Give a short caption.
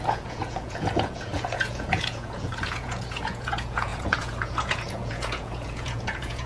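Pitbull-mix dog chewing and licking a piece of raw pork, with wet, irregular smacking and clicking of the jaws and tongue. A steady low hum runs underneath.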